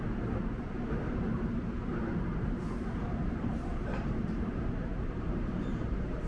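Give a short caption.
Subway train running, a steady low rumble.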